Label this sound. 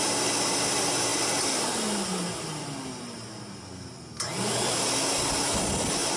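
vacuum cleaner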